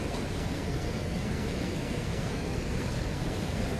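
Steady rushing noise of a fast-flowing, flooded river mixed with wind buffeting the microphone.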